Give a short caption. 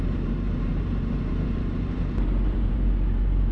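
Steady drone of idling engines with a continuous low hum.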